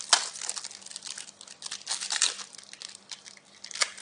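Crinkling and crackling of a trading-card pack wrapper as the pack is opened and the cards handled: an irregular run of crackles and clicks, with a sharper click about four seconds in.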